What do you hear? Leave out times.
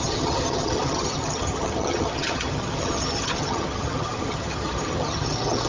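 Yard ambience with small birds chirping faintly in the background.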